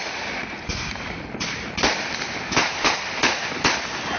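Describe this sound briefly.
Fireworks going off in rapid, irregular succession: dozens of sharp bangs and pops over a continuous crackle.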